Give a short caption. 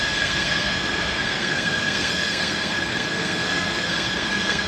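Mitsubishi F-2 fighters' F110 turbofan engines idling on the ground: a steady jet roar with a constant high whine that neither rises nor falls.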